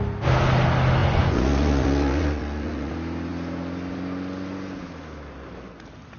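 A car pulling away and driving off. Its engine rises slowly in pitch as it gathers speed and fades out over a few seconds.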